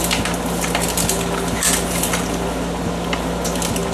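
Snack packaging being handled and opened, with small rustles and crinkles and one sharp click about two seconds in, over a steady low hum.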